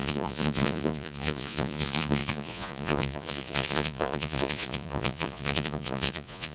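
Heavy rain and hail pelting the car's roof and windshield, heard from inside the car: a dense, steady patter of sharp hits.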